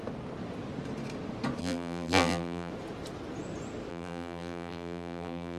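Cooking pot and utensils clinking: a couple of light clinks, then one louder clank a little after two seconds in, over a steady hiss.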